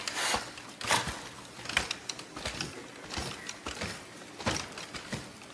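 Life-size puppet horse of plywood and aluminium being walked by its puppeteers: irregular knocks of its hooves on the stage floor with creaks and rustles from its frame.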